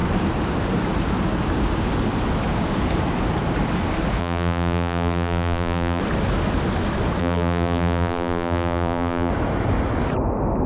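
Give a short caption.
Waterfall rushing.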